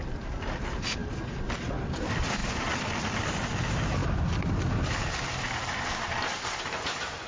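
Metal wire shopping cart rattling and clattering as it is pushed quickly over a store floor and then rough asphalt, its wheels rumbling and frame jangling.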